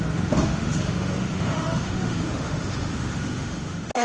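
A steady low rumble of a running vehicle engine, with faint voices in the background.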